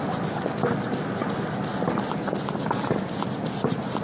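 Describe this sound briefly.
Scattered light knocks and clacks on a plastic sport-tile court, against a faint steady hiss.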